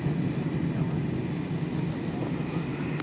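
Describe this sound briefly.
Cabin noise inside a Boeing 747 rolling out on the runway just after touchdown.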